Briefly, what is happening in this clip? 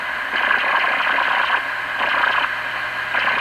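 Sony ICF-2001 shortwave receiver hissing with static and irregular crackling bursts over a steady low hum, the funny sounds of an intermittent fault.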